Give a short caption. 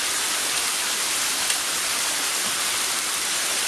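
Small waterfall streaming down a rock face, a steady rushing splash.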